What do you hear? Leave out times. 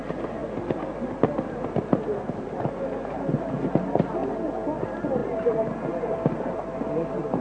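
A show-jumping horse cantering on a sand arena.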